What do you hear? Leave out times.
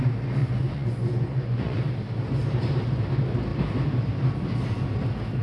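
Local passenger train running on the rails, heard from inside the carriage.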